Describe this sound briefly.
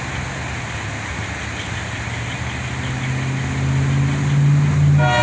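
Diesel locomotive pulling away, its engine drone steady and growing slightly louder.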